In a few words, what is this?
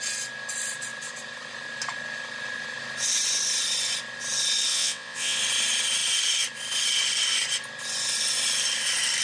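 wood lathe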